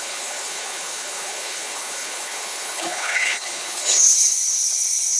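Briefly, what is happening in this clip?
A bandsaw running and cutting through a thick glued-up hardwood block, the blade's steady whine joined by a louder rasp while it is in the wood. The sound breaks off and changes abruptly several times.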